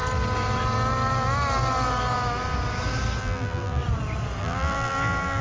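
Vehicle driving, with a steady whine of several evenly spaced tones over a low rumble; the whine dips in pitch twice and comes back up as the speed changes.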